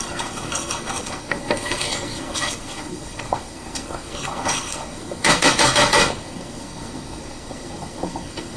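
A wire whisk stirring flour into onions in a stainless steel skillet, scraping and clinking against the pan, as the flour cooks into a roux for gravy. About five and a half seconds in, the whisk is rapped about six times in quick succession against the pan's rim, the loudest sound; a faint sizzle runs underneath.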